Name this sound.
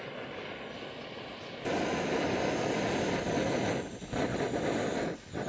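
gas stove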